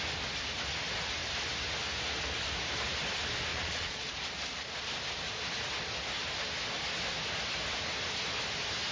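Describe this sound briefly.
Textile mill machinery, looms among it, running together as a loud, dense, steady mechanical clatter and hiss.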